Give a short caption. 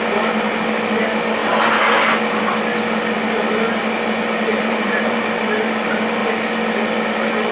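Steady hum of aquarium equipment running, with faint water hiss.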